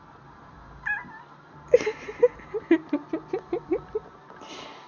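A domestic cat meows once, briefly, about a second in. Then comes a sharp knock and a quick run of short low sounds, about five a second for two seconds, and a brief rustle near the end.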